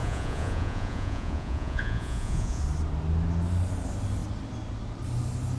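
Aerosol spray-paint can hissing in about four short bursts of a second or less, with brief pauses between strokes, over a steady low rumble of street traffic.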